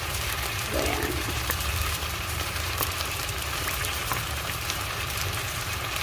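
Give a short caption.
Hot oil sizzling steadily in a wok around fried garlic, vinegar and hot sauce, an even hiss with faint crackles.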